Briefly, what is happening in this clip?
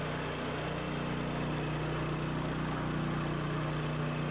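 Petrol engine of a walk-behind TR 950 power trowel running steadily under load as its rotating blades smooth a fresh concrete floor slab.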